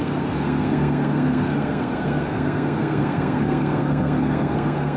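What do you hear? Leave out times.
Low, steady drone of a ship's engine across the water, with a low hum that comes and goes over a haze of wind and water noise.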